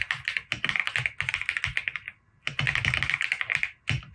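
Typing on a computer keyboard: rapid runs of keystrokes with a short pause a little over two seconds in.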